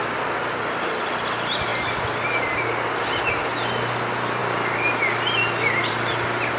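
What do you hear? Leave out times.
Outdoor ambience: small birds chirping and singing in short scattered phrases throughout, over a steady background noise and a low hum.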